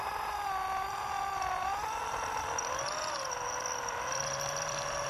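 Makita M0801B 500-watt electric drill in drill mode running an HSS bit through a thin sheet-metal cap. The motor whine sags and recovers in pitch as the bit bites, and a thin high whistle joins about halfway through.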